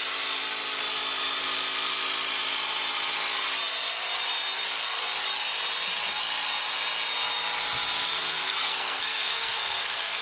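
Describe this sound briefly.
Electric sheep-shearing clippers running steadily while shearing, with a steady high whine.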